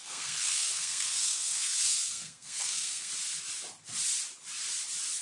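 Paper towel and gloved hands rubbing a puppy's fur, a soft papery rustle in long stretches with short breaks about a third and two thirds of the way through.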